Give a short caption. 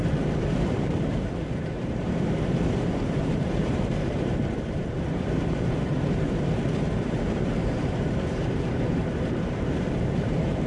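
Steady road and wind noise heard inside a car cruising on a motorway: tyres on the road surface and engine running at a constant speed.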